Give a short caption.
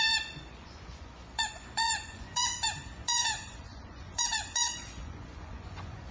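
Pink rubber squeaky toy ball squeaking in quick clusters of two to four as a puppy bites and chews it, each squeak dropping in pitch.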